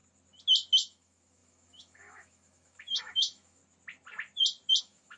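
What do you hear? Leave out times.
Several caged quails (batair) calling over and over: short, sharp, high whistled notes in quick pairs and triplets, often overlapping one another, with a faint steady high whine behind them.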